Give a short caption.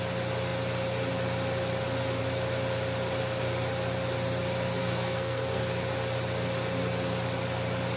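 Steady background hum with a constant mid-pitched tone that does not change.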